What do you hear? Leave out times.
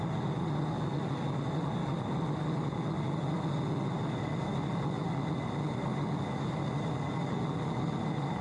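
Little Dragon high-velocity diesel burner firing steadily into a small crucible furnace: a constant deep rushing noise with thin, steady high tones over it.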